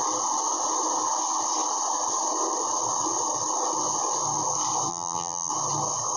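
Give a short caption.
Water with tea powder heating toward the boil in a stainless steel saucepan on a gas burner.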